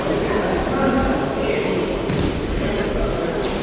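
Indistinct chatter of many voices echoing in a large sports hall, with a few thuds as two judoka grapple on the mats.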